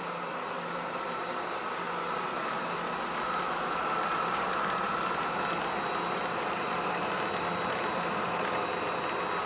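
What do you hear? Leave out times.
Machinery running steadily.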